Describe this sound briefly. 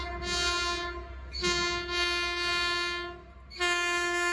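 Passenger train horns sounded in a long string of blasts, a railfan horn show, from several trains in turn.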